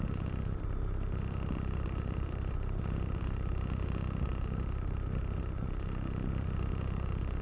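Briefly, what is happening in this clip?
Diamond DA20-C1's four-cylinder Continental IO-240 engine and propeller running steadily in flight, heard from inside the cockpit as an even drone.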